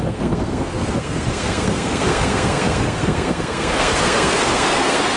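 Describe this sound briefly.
Wind buffeting the microphone over the sea.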